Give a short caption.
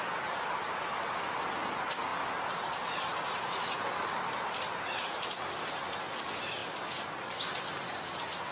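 Hummingbirds giving repeated sharp, high chip notes, with stretches of rapid dry chattering. Under them runs the faint, steady trickle of a small bubbling fountain.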